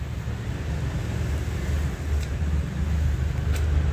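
A steady low engine hum, as from a vehicle running nearby, with a few faint ticks as dry potting mix is handled.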